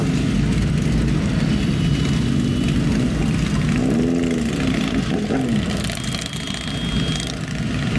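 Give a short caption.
Many motorcycle engines, a mix of sports bikes and cruisers, running at low speed together as a large group of bikes moves off slowly. Riders blip their throttles now and then, giving short revs that rise and fall over the steady rumble of the pack.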